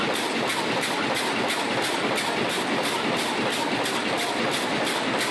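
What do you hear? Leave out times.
High-speed bag-on-roll plastic bag making machine running at production speed, a loud steady mechanical clatter.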